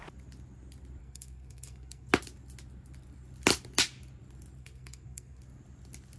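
Wood fire crackling inside a stacked-brick pizza oven, with scattered small snaps and three loud pops near the middle, the last two close together.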